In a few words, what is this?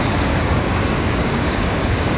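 traffic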